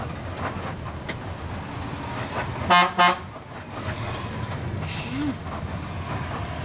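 Inside an intercity bus's cab: steady engine and road rumble, with two short, loud blasts of the bus's horn about three seconds in.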